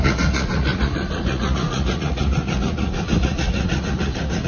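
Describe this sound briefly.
Narrow-gauge steam train running, heard from an open car just behind the locomotive: a steady rumble and rattle of the cars and wheels on the rails, with a fast, even beat.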